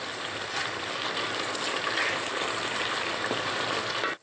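A red sauce frying in oil in a pot, sizzling and bubbling with a steady crackling hiss that cuts off abruptly near the end.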